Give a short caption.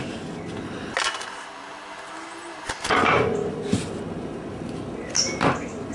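Sharp clicks and taps from handling a small circuit board up close and working a ceramic capacitor's wire leads through it, coming in scattered clusters of a few clicks.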